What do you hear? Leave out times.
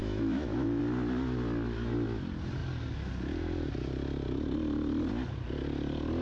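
Dirt bike engines revving.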